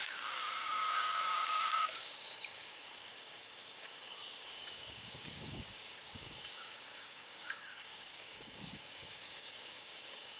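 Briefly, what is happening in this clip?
Insects buzzing in a steady, high-pitched continuous chorus.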